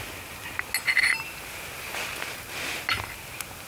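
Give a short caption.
Lid of a Trangia aluminium kettle clinking as it is lifted off and set back on.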